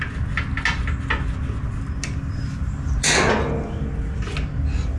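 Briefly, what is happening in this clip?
Small metallic clicks and taps of a quarter-inch nut driver and loose engine parts being handled on a small mower engine.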